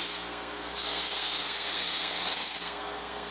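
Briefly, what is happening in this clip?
Gravity-feed paint spray gun spraying polyester primer.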